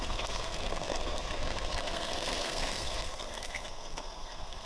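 Liquid pouring and splashing as the contents of a wooden mortar are tipped into a pot of simmering soup. The watery sound is loudest over the first three seconds and then eases off.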